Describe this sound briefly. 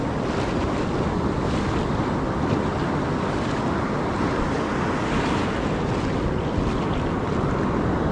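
Ocean surf breaking and washing through the shallows around the wader, with wind rumbling on the microphone.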